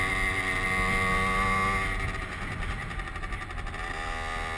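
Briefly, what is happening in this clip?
Small moped engine under way, recorded from the rider's seat.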